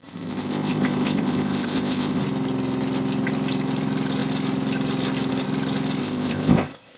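Dometic Sealand RV toilet flushing: rinse water rushes into the bowl with a steady hum beneath it for about six and a half seconds, then cuts off.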